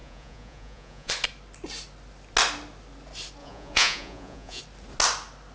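Slow hand claps: four loud, sharp claps about a second and a quarter apart, with a few fainter claps between them.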